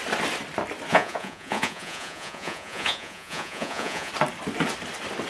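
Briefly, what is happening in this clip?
Hands opening a small cardboard box and rummaging through plastic-bagged cables inside: irregular crinkling of plastic wrap, cardboard flaps scraping and light knocks.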